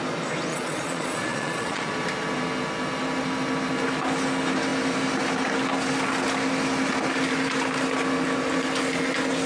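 Brother HL-L2405W laser printer printing, a steady mechanical whirr with a low hum starting just after the beginning, and a few sharp clicks as the paper feeds through.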